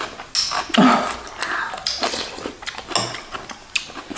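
Close-up crunching and chewing of crisp dill pickle, a run of irregular, crisp crunches, with a short hum of pleasure about a second in.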